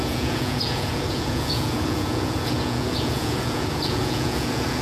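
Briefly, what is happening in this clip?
Diesel-hauled passenger train standing at a station platform with its engine idling: a steady low hum with several constant tones, and short high chirps scattered throughout.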